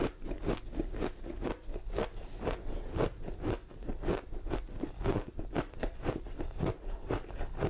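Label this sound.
ice chewing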